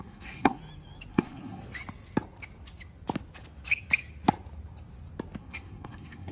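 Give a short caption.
Tennis balls struck with rackets in a fast volley rally on an outdoor hard court.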